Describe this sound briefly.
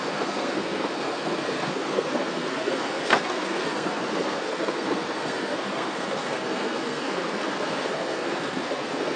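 Small rocky stream flowing over boulders in a steady rush, with a few sharp clicks scattered through it as hands work stones in the water.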